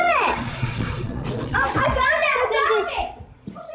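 Children's voices talking and calling out, in two bursts about a second apart, dying away near the end.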